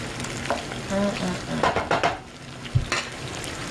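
Shrimp and sliced onions sizzling in hot oil in a frying pan, with a wooden spatula stirring them and scraping the pan, in a quick cluster of scrapes about halfway through and once more near the end.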